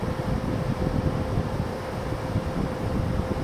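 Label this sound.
wind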